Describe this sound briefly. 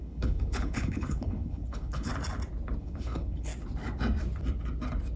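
A table knife sawing through a slice of toast on a wooden plate in short scratchy strokes, the blade scraping the plate.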